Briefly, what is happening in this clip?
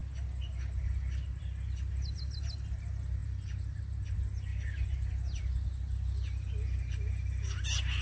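Birds calling in scrub.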